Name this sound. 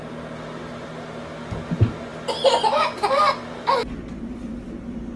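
baby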